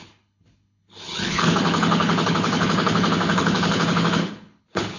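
Milwaukee M12 Fuel impact driver driving a screw in its self-tapping-screw mode. The motor spins up about half a second in, then the driver hammers rapidly and evenly for about three seconds and stops, and a shorter burst follows near the end.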